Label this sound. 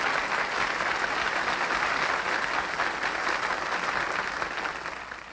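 audience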